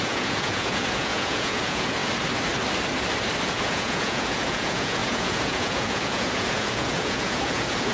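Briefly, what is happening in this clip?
Small waterfall pouring over rock ledges into a pool, a steady rush of water.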